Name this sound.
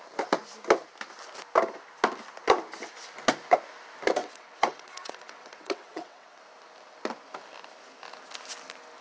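wooden knocks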